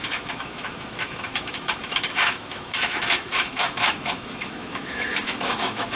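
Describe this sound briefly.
Irregular small metallic clicks and ticks of an exhaust clamp's bolt and nut being handled and fitted by hand, where the clamp joins the heater box to the muffler of a 1971 VW Beetle.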